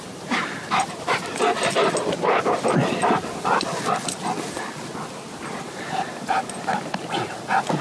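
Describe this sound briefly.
Two dogs at play over a toy.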